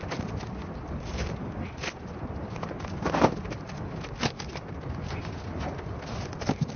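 Irregular crackles and clicks of a cured chop-mat and polyester-resin fiberglass panel being flexed and handled as it comes away from its oiled plywood pattern, the loudest crackle about halfway through.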